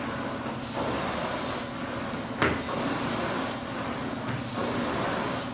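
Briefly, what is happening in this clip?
Hot water extraction carpet-cleaning wand running over carpet.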